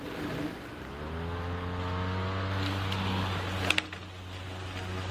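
EGO 21-inch self-propelled electric lawnmower's blade motor starting: a rising whine as it spins up over about a second, then a steady hum at full speed, showing the mower runs again now that its broken handle-switch wiring is bypassed with a jumper. Two sharp clicks about four seconds in.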